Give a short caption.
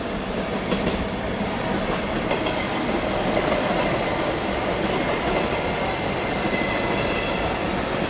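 Passenger trains rolling through a station's track field: a steady noise of wheels on rails.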